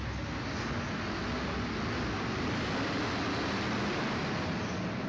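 Several F1 stock cars racing together, their V8 engines running hard in a loud, dense mass of engine noise that builds to its loudest about two and a half to three and a half seconds in.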